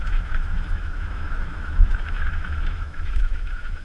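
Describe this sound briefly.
Mountain bike riding fast down a dirt forest singletrack: wind buffeting the microphone and tyres rolling over the trail, with a steady high buzz and scattered knocks and rattles from the bike over roots and bumps.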